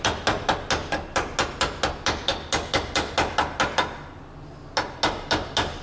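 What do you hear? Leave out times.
Chipping hammer knocking slag off a fresh stick-electrode weld deposit on a steel plate clamped in a vise.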